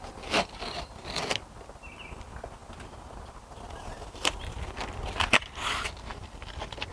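A handful of sharp clicks and small knocks, with a short scrape about five and a half seconds in, as plastic railing-template pieces are handled and pulled off a vinyl post sleeve. A low steady rumble sits underneath.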